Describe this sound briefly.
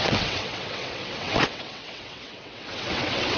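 Leaves and grass brushing and rustling against a handheld camera on an overgrown footpath, over a steady rushing noise.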